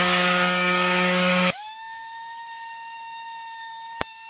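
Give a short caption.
Electric orbital sander running on pallet wood.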